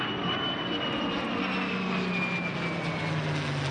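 USAF F-35A Lightning II jet and P-51 Mustang making a formation pass overhead. Their engines give a steady loud noise, with a high whine and a lower drone that both slowly fall in pitch as the two aircraft go by.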